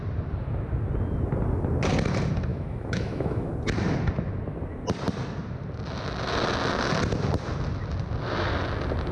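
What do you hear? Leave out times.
Fireworks show.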